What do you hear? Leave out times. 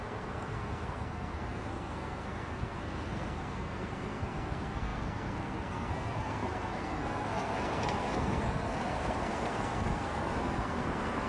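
Engine of a high-reach demolition excavator running steadily.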